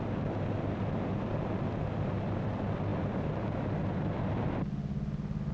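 Piston engines of four-engined propeller bombers running hard on the takeoff roll, a loud rushing engine noise. About four and a half seconds in it cuts off abruptly, giving way to a lower, steadier engine drone.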